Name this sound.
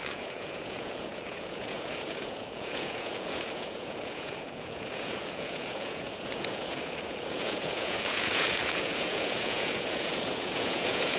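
wind noise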